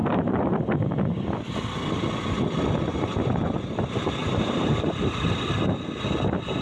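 Wind rushing over the microphone of a motorcycle ridden at about 50 km/h, with the bike's engine and road noise running underneath.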